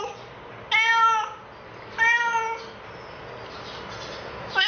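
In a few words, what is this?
cat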